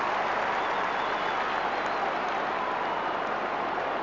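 Large football stadium crowd cheering and clapping steadily, a continuous roar of many voices, in response to a strong mark.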